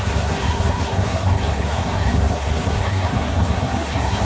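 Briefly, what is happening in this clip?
Car engines idling steadily at a drag-strip starting line, a low, even engine note with no revving.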